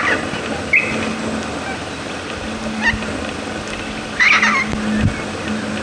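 Pink cockatoos calling faintly in short bursts, the loudest a wavering call about four and a half seconds in, followed by a sharp click.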